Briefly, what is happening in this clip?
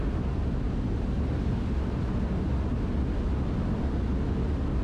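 Orbinox 60-inch fixed cone valve discharging water wide open in a full-flow test: a loud, steady rush of water spraying into a concrete chamber, deepest in the low end.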